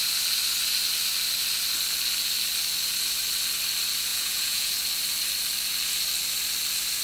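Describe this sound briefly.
Effervescent vitamin C tablet fizzing as it dissolves in a glass of water: a steady hiss of bursting bubbles.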